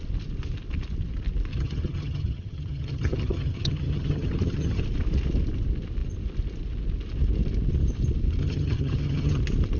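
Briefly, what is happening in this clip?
Mountain bike rattling and knocking over a rocky trail at speed, with heavy wind buffeting on the microphone.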